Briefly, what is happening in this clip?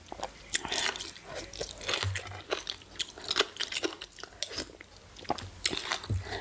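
Close-miked eating: crisp crunching and wet chewing of spicy green papaya salad with raw Thai eggplant and vegetables, in a quick irregular run of bites, with a few longer slurping sounds from the spoon and noodles.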